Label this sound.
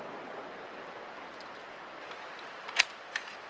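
rifle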